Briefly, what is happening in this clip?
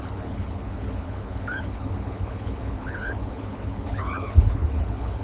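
Young kittens mewing.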